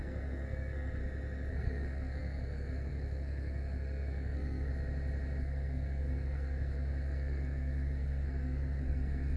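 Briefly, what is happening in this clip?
A ladder truck's engine and aerial-ladder hydraulics run steadily as the ladder rotates, giving a low even hum with a faint higher whine.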